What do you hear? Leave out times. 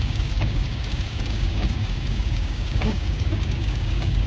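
Inside a car driving on a rain-soaked freeway: a steady low rumble of engine and tyres on wet road, with raindrops ticking on the windshield throughout.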